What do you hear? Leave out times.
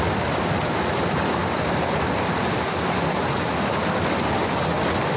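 Water rushing steadily over a stepped cascade of low stone weirs, a constant even rush of falling water.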